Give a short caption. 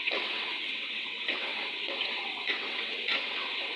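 Chicken and potato pieces frying in hot ghee in a steel pot with freshly added spices, sizzling steadily, while a metal spoon stirs them with irregular sharp clicks and scrapes against the pot.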